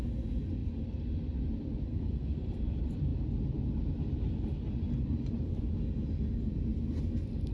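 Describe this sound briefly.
Norfolk Southern freight train rolling steadily past: a continuous low rumble of tank cars, covered hoppers and boxcars on the rails, heard from inside a car.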